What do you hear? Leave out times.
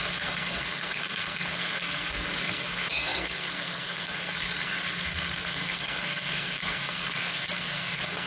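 Chicken and vegetables sizzling steadily in an aluminium wok. A few sharp knocks from a metal spatula striking the wok.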